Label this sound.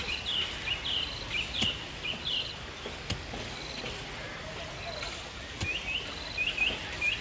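digging pole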